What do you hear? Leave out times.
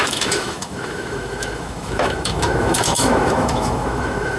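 A new timing chain being fitted by hand over the sprockets of a Hyundai i10's 1.0 litre Kappa engine: scattered light metallic clicks and clinks of the chain links and parts being handled.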